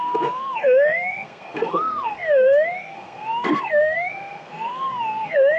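Minelab GPX 6000 metal detector's audio tone warbling up and down in pitch, about five times, as the coil is swept back and forth over a buried target. A few short knocks come between the sweeps.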